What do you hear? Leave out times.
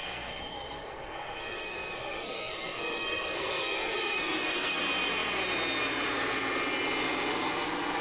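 Electric RC scale model of an Aérospatiale SA-315B Lama helicopter in flight: rotor noise mixed with the whining imitation-turbine sound of its Benedini sound module.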